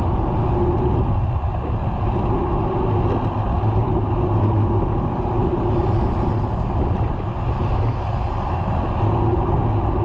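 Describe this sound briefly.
Steady rush of wind and road noise on a bicycle-mounted action camera while riding, with motor traffic passing alongside.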